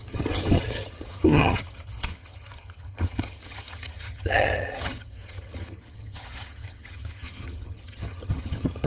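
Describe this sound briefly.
Footsteps crunching and rustling through dry fallen leaves and pine needles on a steep forest slope, with brushing of undergrowth.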